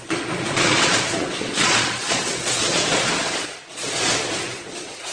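Plastic wrapping crinkling and rustling as it is pulled off a spice rack of glass jars, in irregular crackly bursts.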